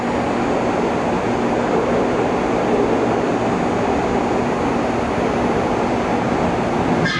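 SEPTA Market-Frankford Line subway train (Adtranz M4 cars) approaching through the tunnel: a steady rushing rumble of wheels on rail that grows slightly louder, with a brief high-pitched screech near the end.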